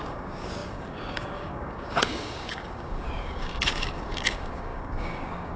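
Small objects handled by hand: a few sharp clicks and taps, the loudest about one and a half seconds in, over a steady low rumble of room noise.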